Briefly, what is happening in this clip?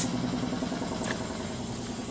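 Compressed-air paint spray gun with a siphon-feed cup hissing as paint is sprayed, in many short blasts as the trigger is pulled and released. Later it turns to a softer, steadier hiss, with a low steady hum underneath.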